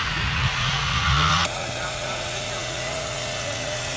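Honda three-wheeler's engine running in the distance, its pitch rising as it revs. About one and a half seconds in, the sound cuts abruptly to a small engine idling steadily.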